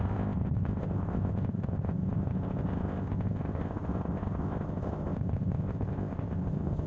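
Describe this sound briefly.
Wind buffeting the microphone of a camera on a moving motorbike, mixed with the bike's running and road noise.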